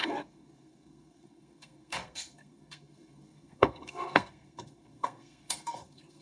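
A utensil clinking and knocking against a saucepan and a plate as pasta is dished out: a handful of separate knocks, the loudest about three and a half seconds in.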